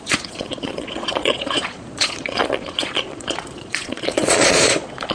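A person chewing soft, saucy carbonara ramen noodles, with many small wet mouth clicks, and one loud slurp about four seconds in.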